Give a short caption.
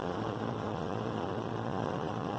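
Small tractor engine running steadily while pulling a manure spreader through the field.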